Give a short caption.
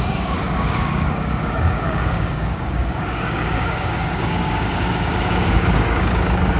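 Road traffic passing close by: heavy trucks and smaller vehicles driving past in a steady stream, a continuous rumble of engines and tyre noise.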